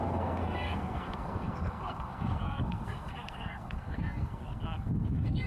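Geese honking in a scattered series of short calls, over wind rumbling on the microphone.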